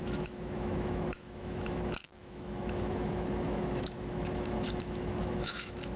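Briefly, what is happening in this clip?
A small metal tool clicking and scraping against the magazine catch in the frame of a KSC Glock 18C airsoft pistol.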